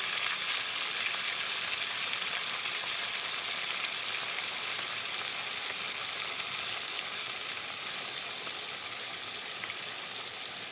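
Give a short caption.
Chicken wings deep-frying in a large pot of hot grease.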